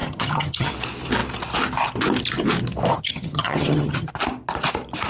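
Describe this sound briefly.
Close-miked chewing and mouth sounds of a person eating braised kimchi stew with pork: a dense, irregular run of quick wet clicks and smacks.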